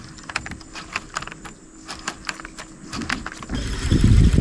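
A run of light, irregular clicks and ticks, several a second, then a low rumble rises near the end.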